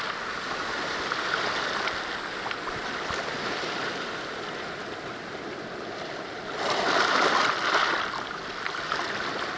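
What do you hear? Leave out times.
North Atlantic surf breaking on a rocky shore: a steady wash of water.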